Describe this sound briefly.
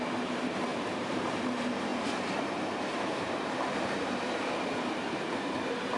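KTT double-deck passenger coaches running through the station at speed without stopping: a steady rush of wheels on rail with occasional clicks over rail joints.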